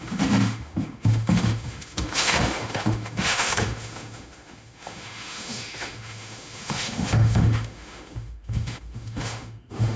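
Cardboard shipping carton being opened by hand: its flaps rustling and scraping, and the shoe box inside being handled and slid out, with several knocks and thuds on the wooden table.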